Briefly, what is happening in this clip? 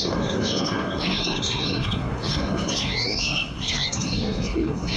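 Caged European goldfinches twittering and singing: a continuous run of quick, short chirps and trills.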